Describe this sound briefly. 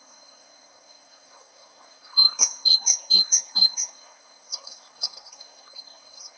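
Songbirds singing in several short bursts of quick high notes.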